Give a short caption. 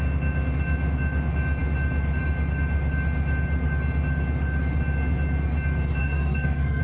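Metra bilevel commuter train standing at the platform, giving a loud, steady mechanical hum with thin, high, steady whining tones above it.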